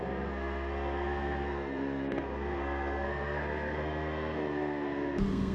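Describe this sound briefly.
Motorcycle engines from helmet-camera rides.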